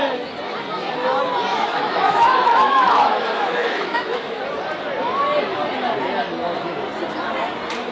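Many voices talking and calling out over one another: football spectators and players chattering on the touchline, with a louder call about two to two and a half seconds in.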